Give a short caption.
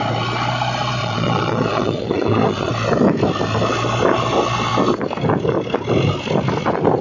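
JCB 3DX backhoe loader's diesel engine working under load as the front loader bucket pushes into the soil and scoops up earth.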